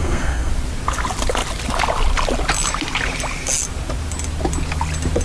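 Small water lapping against a boat hull, with scattered light clicks and taps from rod and reel handling over a low steady hum.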